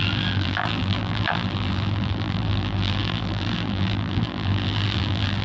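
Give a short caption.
Kitchen sounds: a steady frying-like hiss with scattered sharp clicks of a utensil.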